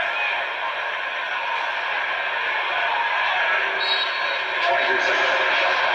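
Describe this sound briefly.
Basketball broadcast playing through a television's speaker: arena noise and voices, with no clear words.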